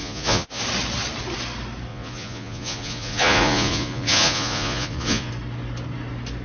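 A foil-covered baking tray slides onto a metal oven rack, with foil crinkling and scraping twice, about three and a half and four and a half seconds in, over a steady low hum.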